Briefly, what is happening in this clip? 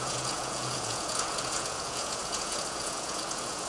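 Heavy rain pouring onto a street and pavement, a steady hiss of rain and running water.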